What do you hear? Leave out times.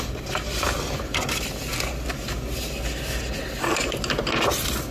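Soft, scattered rustles and light taps of paper banknotes and paper sheets being handled on a wooden desk.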